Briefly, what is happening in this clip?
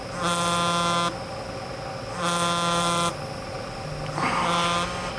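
Mobile phone buzzing on a bedside table for an incoming call.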